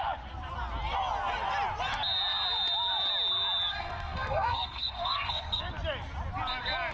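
Players and spectators shouting over one another, with a referee's whistle blown in one long high blast about two seconds in, then several short toots a couple of seconds later.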